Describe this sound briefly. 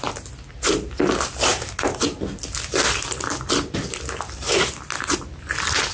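Pink slime mixed with foam beads being squeezed and kneaded by hand.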